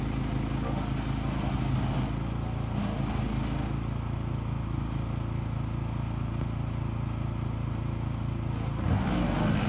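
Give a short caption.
A 14 hp petrol wood chipper's single-cylinder engine running at a steady high speed while branches are fed in. Several stretches of harsh chipping noise come as the blades bite into the wood, and the engine note dips briefly under the load.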